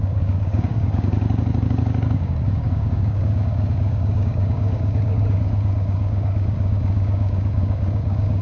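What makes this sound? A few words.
motorcycle engine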